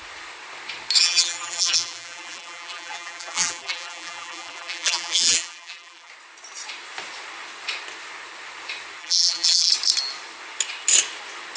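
Miniature stainless steel toy dishes and spoons clinking and jingling against each other as they are handled and set down, in several short bursts. The loudest is a single clank about five and a half seconds in.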